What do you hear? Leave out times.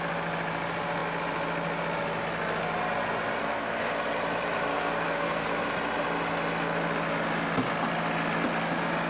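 Massey Ferguson 375 tractor's four-cylinder diesel engine running steadily under heavy load as it strains to pull a loaded sugarcane trolley.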